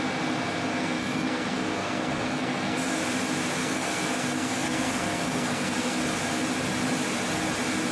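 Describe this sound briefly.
Laser diamond-sawing machine running: a steady rushing noise over a low hum of several tones.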